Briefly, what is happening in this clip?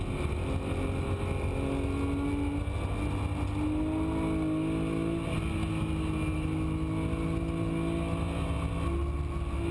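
Porsche 997 GT3 RS flat-six engine heard from inside the cockpit under hard acceleration. The note climbs in several long pulls, each broken by a step down in pitch at an upshift.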